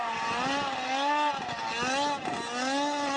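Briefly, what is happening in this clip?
John Deere Gator UTV with a swapped-in 100 hp two-stroke snowmobile engine running hard at high revs.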